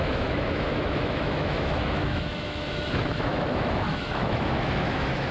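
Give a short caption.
Wind rushing over the microphone of a camera riding on a model aircraft, mixed with the steady hum of its motor and propeller, whose pitch shifts a few times.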